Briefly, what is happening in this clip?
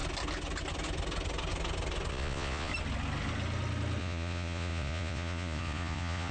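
UTB 445 tractor's four-cylinder diesel engine running steadily while tilling, heard from inside the cab.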